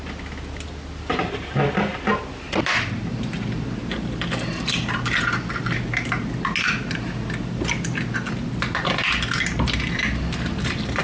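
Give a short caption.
Kitchen handling sounds.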